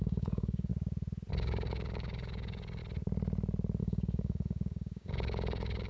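A female cheetah purring steadily right at the microphone, a fast, even pulsing. The purr switches about every two seconds between a deeper phase and a brighter, breathier one as she breathes in and out.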